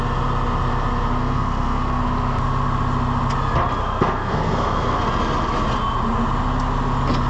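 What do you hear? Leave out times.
Truck engine running steadily, powering the grapple loader's hydraulics, with tones that step up and down in pitch as the control levers are worked.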